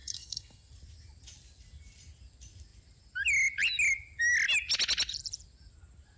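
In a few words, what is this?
bird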